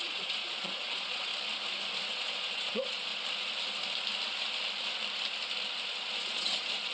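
Motorised Mould King 11012 building-block roller coaster running, with a steady mechanical rattle from its motor-driven lift and plastic cars on the track.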